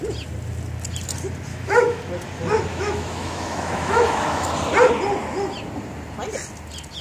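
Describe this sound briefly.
A dog yipping and whining repeatedly.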